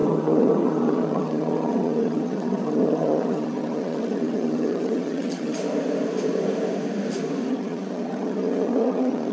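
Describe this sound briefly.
New Shepard's BE-3 rocket engine heard from the ground as a steady distant rumble, slowly fading as the rocket climbs away.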